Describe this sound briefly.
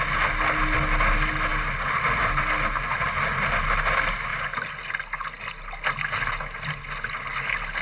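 Water rushing and splashing along the hull of a Laser sailing dinghy driving fast through chop, mixed with wind on the microphone.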